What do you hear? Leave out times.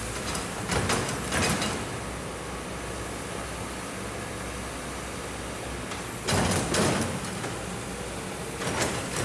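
Kobelco hydraulic excavator's diesel engine running steadily, with several louder bursts of scraping and grinding as the bucket digs into sand and stones.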